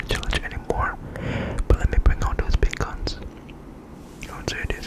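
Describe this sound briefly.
Close-microphone ASMR whispering with wet, clicking mouth sounds.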